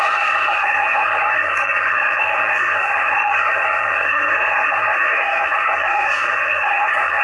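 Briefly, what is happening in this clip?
Morse code (CW) heard through an Icom IC-706MKIIG transceiver on the 27 MHz band: a single beep keyed on and off in dots and dashes, the station 14FRS154 calling CQ DX, over steady band hiss.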